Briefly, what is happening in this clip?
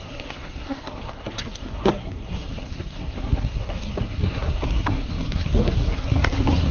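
Mountain bike riding fast down a dirt trail: a steady low rumble of tyres and air, broken by frequent sharp clicks and rattles from the bike over the rough ground.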